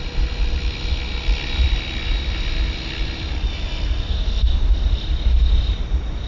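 Align T-Rex 700 Pro DFC electric RC helicopter flying at a distance: a steady high whine from its motor and spinning rotors. Underneath it runs a gusty low rumble of wind on the microphone.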